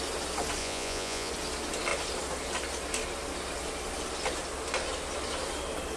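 Hot oil sizzling steadily around sweet potato fries deep-frying in a pan, with a few light metallic taps as a slotted spoon knocks against the wire strainer and pan rim while the fries are lifted out to drain.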